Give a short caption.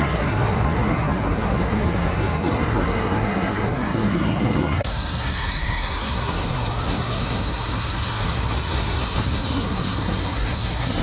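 Jet engine noise on an aircraft carrier's flight deck from F/A-18 Super Hornets: a loud, continuous roar with a high turbine whine that bends in pitch.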